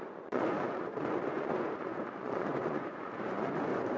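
Engines of an Air France Airbus A321 taxiing at close range, a steady roar of jet noise. The roar jumps abruptly louder about half a second in, at an edit from a distant runway view.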